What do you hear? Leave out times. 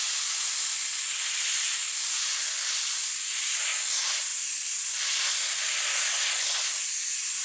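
High-pressure washer jet hissing steadily as it blasts a salami on concrete, the hiss flickering as the spray breaks up against the meat.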